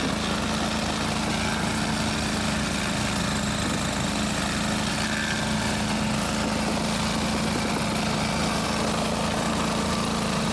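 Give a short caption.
Small engine of a trolley-mounted power unit running steadily, driving handheld ballast tampers that pack track stone under concrete sleepers. A continuous mechanical hum with one steady tone, unchanged throughout.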